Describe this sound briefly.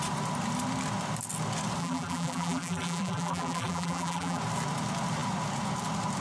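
Kitchen range hood exhaust fan running with a steady drone over a hot wok of fried rice.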